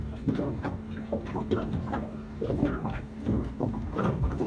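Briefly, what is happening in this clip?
Water lapping and slapping irregularly against the hull of a small fishing boat, with small knocks and splashes.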